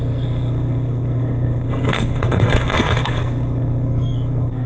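A burst of sharp rustling and clattering in dry leaf litter lasting about a second, as a tegu lizard is caught in a noose snare and thrashes. Under it runs a steady low hum, with a few faint bird chirps near the start.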